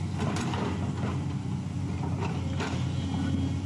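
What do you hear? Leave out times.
LiuGong crawler excavator's diesel engine running steadily under load while it digs, with scattered clanks and scrapes from the bucket working soil and brush.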